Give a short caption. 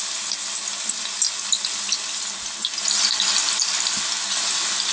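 Marinated chicken thighs sizzling as they shallow-fry in hot coconut oil in a nonstick pan.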